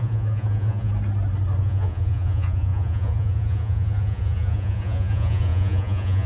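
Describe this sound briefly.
1961 Ford F-250 pickup's engine running as the truck drives along, heard from inside the cab: a steady low hum whose pitch shifts down and up a few times.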